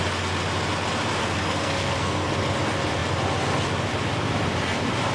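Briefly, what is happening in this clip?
Freight train's coal hopper cars rolling past: a steady rumble of steel wheels on rail.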